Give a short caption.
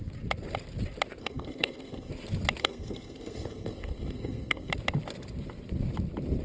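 Norco Storm hardtail mountain bike descending dry dirt singletrack: a low rumble of its 26x2.5 Continental Mountain King tyres rolling over the ground, with frequent irregular sharp clicks and clatters from the bike bouncing over the rough trail.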